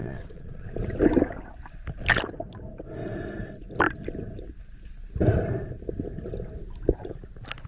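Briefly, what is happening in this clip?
Underwater water noise: gurgling and bubbling with scattered clicks and knocks as the spearfisher swims and hauls on the line.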